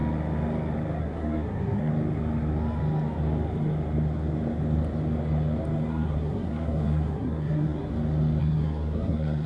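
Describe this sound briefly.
A steady low engine hum that fades in and out, with faint short rising-and-falling calls over it.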